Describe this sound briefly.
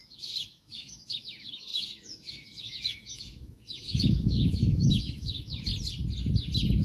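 Small birds chirping and singing continuously in quick, overlapping notes.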